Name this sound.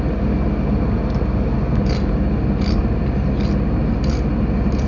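tap water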